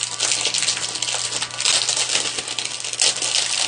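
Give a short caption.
Taped paper and plastic wrapping crinkling and tearing as it is pulled off a packaged painting, with sharper rips at irregular moments.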